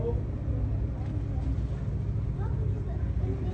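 Shop ambience: a steady low rumble with faint, indistinct voices in the background.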